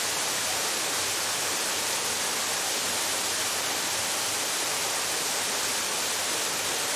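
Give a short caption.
Small waterfall pouring down a rock face into a pool: a steady, even rush of falling and splashing water.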